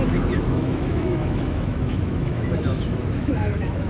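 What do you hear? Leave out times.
Indistinct voices of a crowd over a steady traffic rumble.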